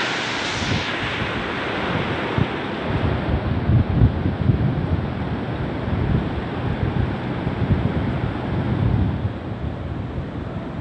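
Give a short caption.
Hail and heavy rain pelting down in a dense, steady hiss during a hailstorm, with gusts of wind buffeting the microphone.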